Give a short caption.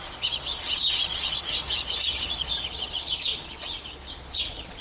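A flock of California quail feeding, giving a continuous patter of short, high chips and clucks.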